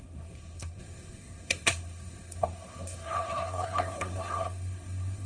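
Metal cookware and a spoon being handled on the stove while oil heats in the pan: a few sharp clinks, then a brief metallic ringing tone, over a low steady hum.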